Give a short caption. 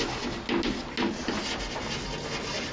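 Chalk scratching on a chalkboard as words are written in short strokes.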